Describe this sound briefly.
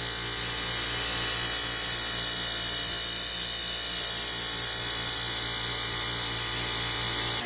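Craftsman bench grinder running steadily, with steel vise parts held against its polishing wheel.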